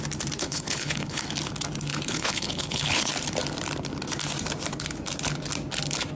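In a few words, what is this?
foil wrapper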